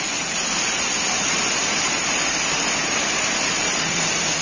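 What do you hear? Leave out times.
Pt47-class steam locomotive standing with steam hissing steadily and loudly from around its front end and cylinders.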